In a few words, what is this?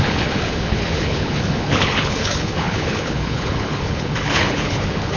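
plastic parts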